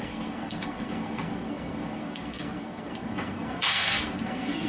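Small scattered clicks and taps of a plastic pry tool and gloved fingers handling a flex cable and the inside of a smartphone, over a faint steady hum. A short, loud rush of noise comes near the end.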